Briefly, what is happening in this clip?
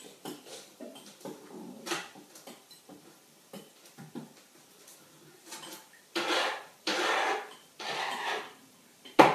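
Kitchen clatter: dishes and cutlery being handled on a worktop, a run of clinks and knocks with a few longer scraping noises in between.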